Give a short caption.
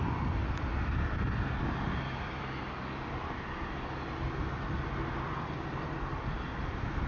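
Steady aircraft engine noise with a low rumble, mixed with gusts of wind on the microphone.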